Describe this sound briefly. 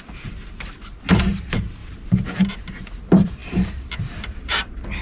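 Handling noise in a cramped cylinder cupboard: scattered knocks, scrapes and rubbing as a person braces against the timber frame and grips a metal expansion vessel.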